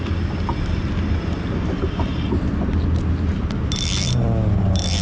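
A boat engine runs with a steady low hum. Two short bursts of hiss come about four and five seconds in.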